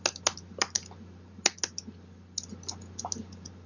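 Keystrokes on a computer keyboard: about a dozen irregular clicks as a short line of code is typed, with a brief pause about halfway through.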